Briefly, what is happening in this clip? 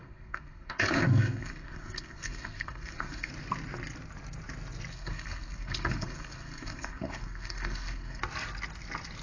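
Kitchen tap water running into a stainless steel sink while produce is rinsed by hand in a plastic colander, with scattered clatters.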